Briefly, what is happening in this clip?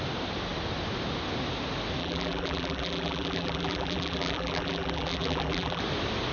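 Steady rushing of falling water from a garden waterfall and stream, an even hiss with no breaks.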